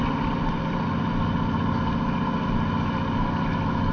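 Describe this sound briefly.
Fishing boat's engine running with a steady drone, several steady tones layered over a low hum.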